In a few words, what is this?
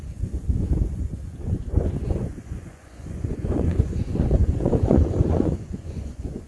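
wind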